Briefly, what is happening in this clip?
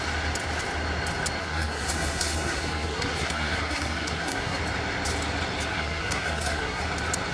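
Diesel locomotive running slowly at low revs, its engine giving a steady deep hum, with scattered light clicks.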